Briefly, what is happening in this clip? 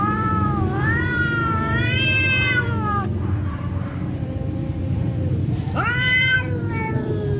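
Two cats squaring off, yowling at each other in a threat display.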